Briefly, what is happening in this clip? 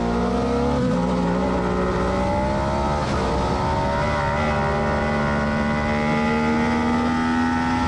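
Ducati 999S's L-twin engine under hard riding, the revs climbing and falling again and again, with stepped jumps in pitch between gears.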